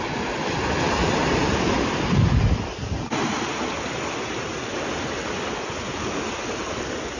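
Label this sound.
ocean waves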